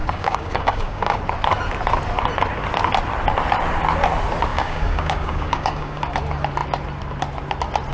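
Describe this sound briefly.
Carriage horses' hooves clip-clopping on the street as a horse-drawn carriage passes.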